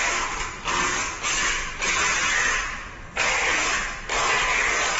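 Duct tape being pulled off the roll in a run of long, loud rasping rips, one stretch after another with short breaks between pulls, as it is wound around a person taped to a chair.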